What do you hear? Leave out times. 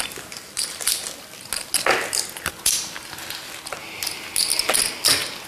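Poker chips being handled and shuffled at the table: a run of short, sharp clicks at irregular spacing.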